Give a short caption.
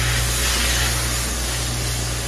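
Car wash bay machinery running, heard through a viewing window: a steady low hum of pumps and motors under a constant spray hiss.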